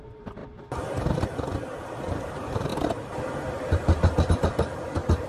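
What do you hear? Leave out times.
Hammer blows on a brass collar being shaped over a brass rod held in a bench vise, coming in irregular runs of sharp strikes over a steady background noise.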